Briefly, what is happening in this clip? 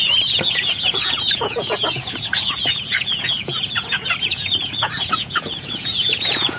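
A flock of young chickens feeding, peeping and clucking without a break: many short high chirps over lower clucks.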